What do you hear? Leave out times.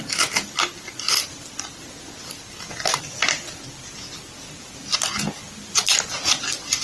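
A utility-knife blade shaving slices off a firm bar of stuck-together soap scraps: irregular crisp, crunchy cuts, some coming in quick runs.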